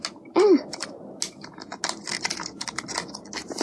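Quick, irregular small plastic clicks and crinkles as fingers pry at a plastic toy ball and pull a wrapped accessory out of it. There is a short wordless vocal sound about half a second in.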